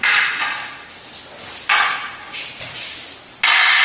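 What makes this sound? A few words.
wooden sword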